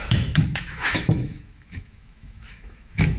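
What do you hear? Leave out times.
Rusted Mauser K98 bolt being worked back and forth and drawn out of its corroded receiver.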